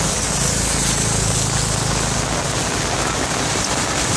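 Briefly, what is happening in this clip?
Vehicles passing one by one on a wet road, their tyres hissing on the water.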